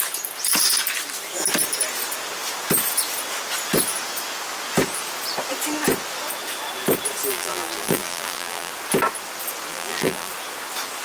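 Regular sharp knocks, about one a second, eleven in all, each stroke short and even.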